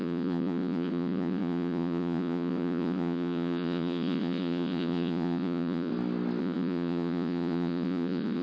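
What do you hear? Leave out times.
Steady electrical hum with evenly spaced overtones that never changes in pitch or level, picked up by the nest-box camera's audio.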